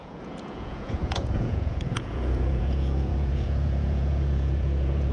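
Honda motorcycle engine coming to life and settling into a steady idle about two seconds in, after rubbing and handling noise on the handlebar-mounted camera.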